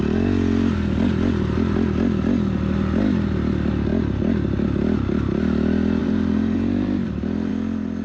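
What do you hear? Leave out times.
Dirt bike engine being ridden hard on a motocross track, revving up and dropping back over and over through the corners and straights, with some clatter.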